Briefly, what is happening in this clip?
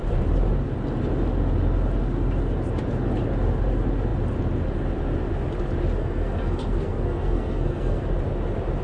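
Fishing boat's inboard engine running steadily under way, a dense low rumble with a few faint clicks.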